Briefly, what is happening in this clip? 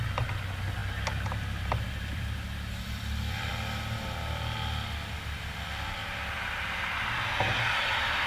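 Road traffic at an intersection, heard from a bicycle stopped at a red light.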